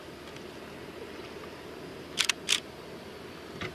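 Camera shutter clicking: two sharp clicks about a third of a second apart some two and a half seconds in, then a fainter click near the end, over a steady low hum.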